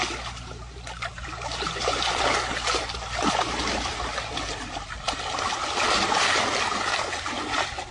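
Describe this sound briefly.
Water splashing and sloshing in uneven bursts as a baby elephant wallows and rolls in a shallow muddy pool, stirring the water with its body and trunk.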